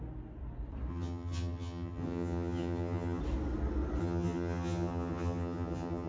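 Low rumble of a large vehicle passing outside, swelling from about one and a half seconds in and easing near the end. A few soft rustles and thuds of pillows being set on a bed come about half a second in.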